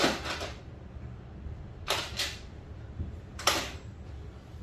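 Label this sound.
screen frame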